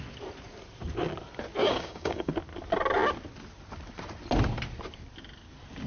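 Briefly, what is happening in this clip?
Knocks and clatter of an A-frame camping trailer's entry door and grab handle being handled, with quieter rustling between.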